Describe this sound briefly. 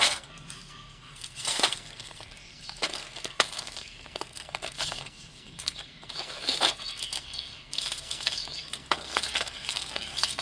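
A dry sand-and-cement block crunched and crumbled by hand, with gritty crumbs and powder falling onto a thin metal sheet.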